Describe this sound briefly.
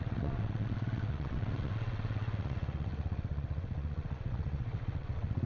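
Motorcycle engine running as the bike rides slowly, heard close from a camera mounted on the bike. Its pitch drops and rises several times as the throttle changes, under a steady hiss of wind and road noise.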